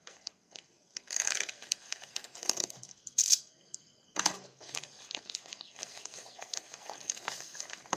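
A plastic courier mailer being slit with a utility knife and pulled apart by hand: a run of sharp crinkling and tearing noises, loudest about three seconds in, then steady crinkling of the plastic and the bubble wrap inside.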